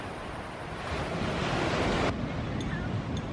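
Steady rushing noise of wind buffeting the microphone, swelling louder for about a second before cutting off abruptly about two seconds in.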